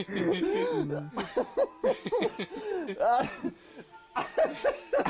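A man laughing, half-stifled and spluttering, in short bursts that rise and fall in pitch.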